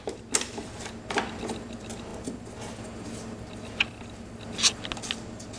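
Hard plastic air box lid of a Honda ATC 125M three-wheeler being handled and fitted back over the air filter, with scattered small clicks and knocks of plastic against plastic.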